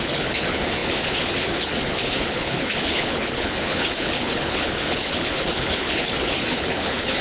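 Steady rain falling, with many individual drops ticking sharply.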